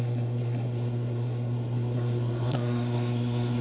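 A steady low electrical hum from the refrigerated vending machines, with a single sharp click a little under three seconds in.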